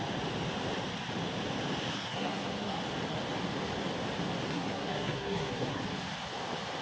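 Steady rush of white water in tidal rapids: a fast tidal current breaking over a large standing wave.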